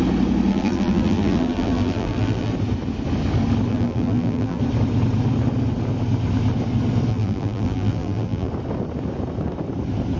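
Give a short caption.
Engine of a small off-road buggy driving through sand, its revs rising and falling several times.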